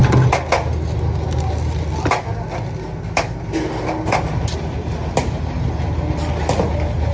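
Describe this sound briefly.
Hammer tapping a small punch held against a steel sheet template.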